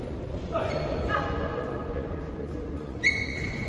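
Court shoes squeaking on the hall floor as the badminton players shift their feet: a few short squeaks about a second in, then a sharper, louder one just after three seconds.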